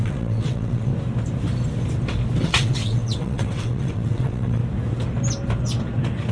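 Inside a Tokaido Shinkansen passenger car: a steady low rumble with scattered light clicks and creaks from the cabin, one sharper click about three seconds in.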